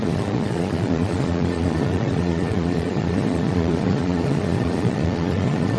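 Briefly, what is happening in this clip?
Steady low roar of violent storm wind.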